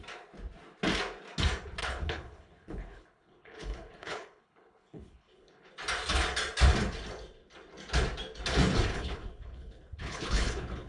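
Irregular knocks and clatter of boards and tools being handled at sawhorses inside a wood-framed cabin under construction. A steady running noise comes in near the end.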